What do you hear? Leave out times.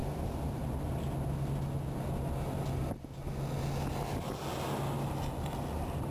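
Car engine running and tyres rolling at low speed, heard from inside the cabin as a steady low hum with road noise.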